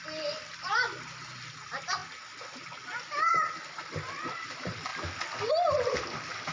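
Pool water splashing as two young boys paddle and kick, with children's voices calling out in short bursts several times.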